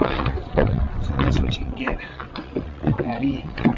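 Small waves slapping and sloshing against the hull of a jet ski drifting on open sea, in short irregular splashes, with a man's brief wordless vocal sounds.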